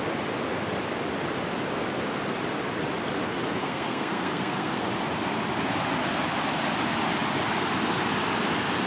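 Creek in flood, a steady loud rush of fast-moving water pouring over a submerged road.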